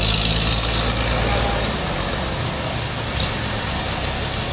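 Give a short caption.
Forklift engine running, its sound changing abruptly several times.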